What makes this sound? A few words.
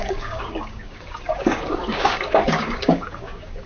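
sea waves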